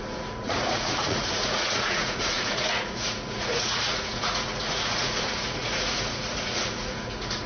Madison Ave, Bldg V - HouseGrocs